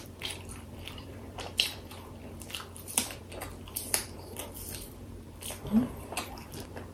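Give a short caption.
Close-miked mouth sounds of a person chewing a cheese-filled sausage: quiet, scattered wet clicks and smacks.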